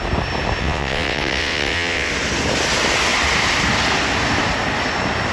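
Freight train of autorack cars rolling away down the track: a steady rumble of steel wheels on the rails, with light clatter.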